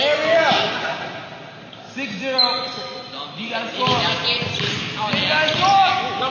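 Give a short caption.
Basketball bouncing on a gym floor during a game, a series of irregular sharp strikes, with voices calling out in the echoing hall.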